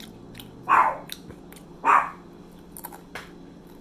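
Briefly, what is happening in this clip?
Close-up eating sounds: biting into and chewing a cheesy pepperoni roll and crunching Doritos.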